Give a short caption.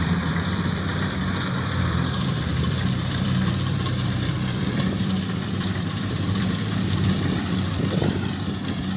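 Kubota DC-70 combine harvester's diesel engine running steadily under load while it cuts and threshes rice, a loud low drone that shifts slightly in pitch now and then.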